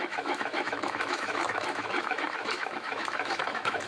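Eggs being stirred fast by hand in a bowl, a quick continuous clatter of small taps as the utensil scrapes and strikes the sides, while hot honey syrup is poured in a thin stream to temper the eggs without scrambling them.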